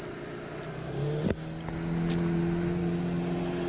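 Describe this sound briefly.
Engine running steadily.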